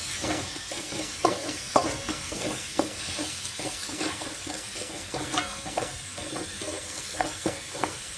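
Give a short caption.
Sliced onions and chopped tomato frying in hot oil in a metal kadai, sizzling steadily.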